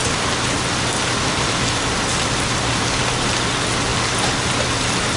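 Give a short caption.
Steady rain falling, an even hiss with scattered faint clicks.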